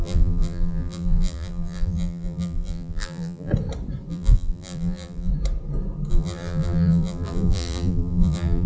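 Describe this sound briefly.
Road bike descending, recorded on an action camera: a low rumble of tyres and wind with irregular clicks and rattles throughout.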